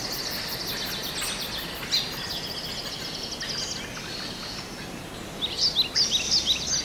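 Forest ambience: small birds chirping over a steady hiss. A quick run of repeated high chirps, several a second, starts near the end.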